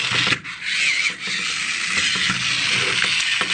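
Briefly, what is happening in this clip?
Battery-powered toy Jeep switched on: a few small clicks.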